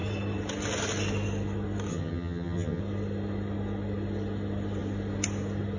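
Cotton fabric rustling as it is smoothed and handled, then tailor's scissors trimming the edge, with one sharp snip near the end. A steady low hum runs underneath.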